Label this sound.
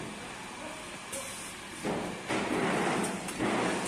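knocks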